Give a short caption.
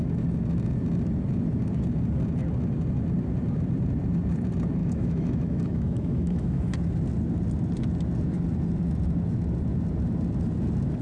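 Cabin noise of an Airbus A330-300 climbing after takeoff, heard from a window seat over the wing: the steady rumble of its GE CF6-80E1 turbofan engines and the rush of air, with a constant low drone and no change in level.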